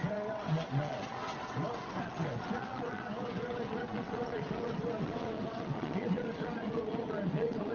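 A male announcer talking continuously as he calls a chuckwagon race, over a steady background noise.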